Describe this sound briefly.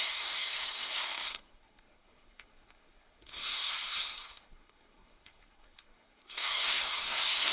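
Cordless ratchet running in short bursts to run down the thermostat housing (water neck) bolts.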